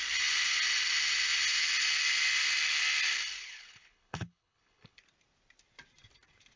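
Cordless drill running at steady speed for about three and a half seconds, then winding down to a stop, followed by a single sharp knock and a few faint clicks of handled gear.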